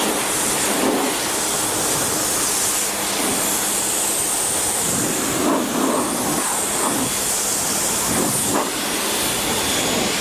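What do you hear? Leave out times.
Pressure washer spraying a steady jet of water, rinsing car-shampoo foam off a pickup truck's painted panels. The hiss of the spray changes a little as the jet sweeps over different surfaces.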